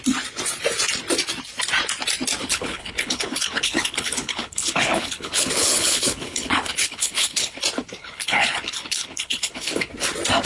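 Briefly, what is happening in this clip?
Close-miked eating sounds: wet slurping, sucking and chewing as hand-peeled bamboo shoots are bitten and noodles slurped, with many sharp, crisp mouth clicks.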